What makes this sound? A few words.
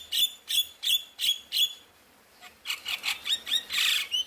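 myna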